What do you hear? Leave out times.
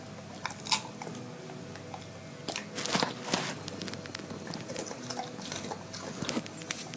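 A pit bull–type dog slowly chewing a peanut-butter-filled pretzel snack: faint crunches and mouth clicks at irregular intervals.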